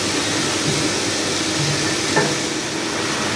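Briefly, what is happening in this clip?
Food sizzling steadily on a hot ridged grill pan.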